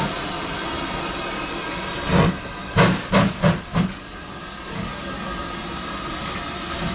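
Steam locomotive pulling its train out of the station with a steady hiss of steam. About two and a half seconds in come five loud exhaust chuffs, quickening, then softer, more widely spaced beats.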